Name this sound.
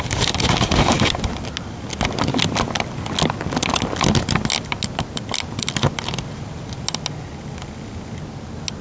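rustling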